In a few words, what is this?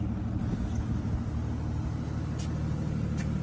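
car engine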